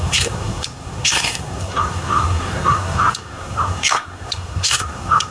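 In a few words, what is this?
crow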